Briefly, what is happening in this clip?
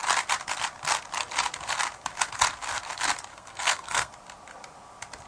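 A 3x3 speedcube turned fast by hand through its last-four-edges step: a rapid run of plastic clicks and clacks from the layers.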